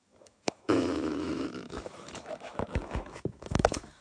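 Handling noise from a phone being picked up and moved around: rubbing and scraping over the microphone with a few clicks, starting about a second in after a moment of near silence.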